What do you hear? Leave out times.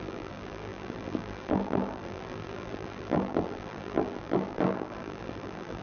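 Sharp metallic clicks and taps, about a dozen at irregular intervals and often in quick pairs, as a small hand tool and parts knock against the metal body of a Probe 1-11/16" I-Wheel wireline conveyance wheel being worked on by hand.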